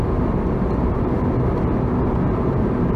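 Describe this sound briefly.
Steady road noise inside a moving car: tyre roar and engine hum.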